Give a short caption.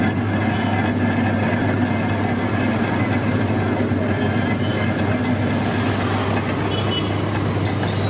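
Sugarcane juice crushing machine running steadily, its gears and rollers turning.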